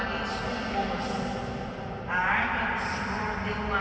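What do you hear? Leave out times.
Slow devotional singing, a voice holding long notes that glide from one to the next, echoing in a large church.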